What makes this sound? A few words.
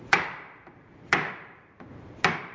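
mallet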